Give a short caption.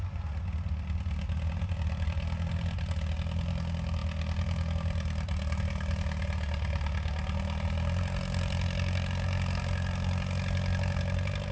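Vintage Allis-Chalmers farm tractor's engine pulling a weight-transfer sled under heavy load, running steadily.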